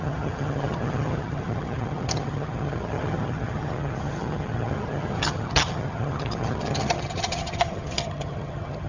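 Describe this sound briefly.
Coins clinking and rattling in a handheld cup several times, over a steady low hum of street ambience.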